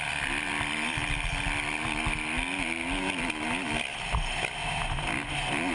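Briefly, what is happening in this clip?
Kawasaki KX450 four-stroke single-cylinder motocross bike engine revving hard and backing off through a lap.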